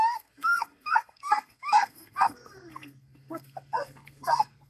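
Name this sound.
puppy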